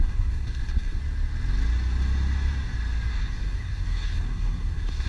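Off-road 4x4's engine running at low speed under load as it crawls through a washout with one wheel dropped, revving up and easing off about twice.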